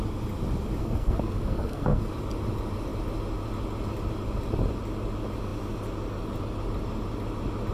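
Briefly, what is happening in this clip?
Class 43 HST diesel power car idling.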